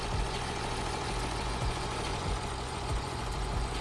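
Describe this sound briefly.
6.7-litre Cummins turbo-diesel inline-six on an engine stand idling steadily.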